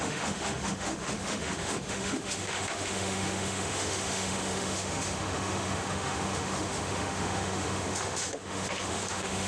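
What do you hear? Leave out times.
Fintec 1107 mobile jaw crusher running under load on limestone: a steady engine drone with rapid clattering and knocking of rock in the feeder and jaws.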